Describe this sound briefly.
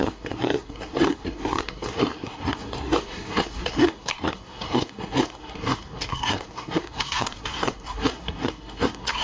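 Crushed ice being bitten and chewed, picked up close by a lapel microphone: a dense, irregular run of sharp crunches and cracks.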